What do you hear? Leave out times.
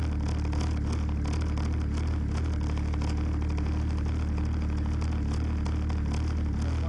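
Snowmobile engines.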